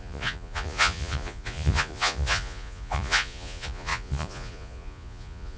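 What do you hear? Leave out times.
Hands handling a freshly applied false beard and moustache.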